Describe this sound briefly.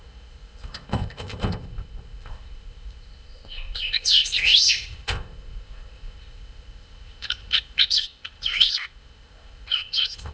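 Caged picahueso songbird singing.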